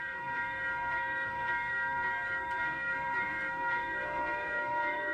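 Railway level crossing warning bell ringing at an even beat of about two strikes a second. About three and a half seconds in, a train horn sounds a chord in the distance for about two seconds.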